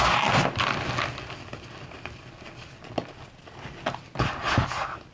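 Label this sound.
gym chalk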